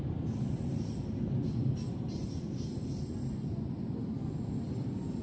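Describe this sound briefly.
Passenger train rolling through at speed: a steady rumble of wheels over the rails, with high-pitched wheel squeals coming and going through the later part.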